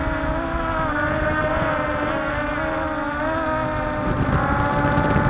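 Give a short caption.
Walkera Scout X4 quadcopter's four motors and propellers whining steadily, heard close up from the drone's own onboard camera.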